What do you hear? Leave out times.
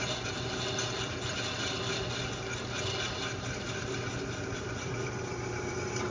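Benchtop drill press running steadily while its bit drills a hole through a small metal tab held in the drill-press vise.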